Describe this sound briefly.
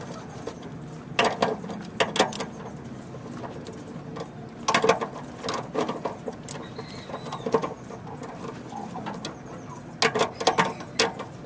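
A hand wrench clicking and clinking in short bursts on the bolts of a propeller shaft's center bearing support as the shaft is being taken off.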